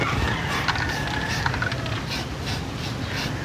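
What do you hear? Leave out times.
Rooster crowing.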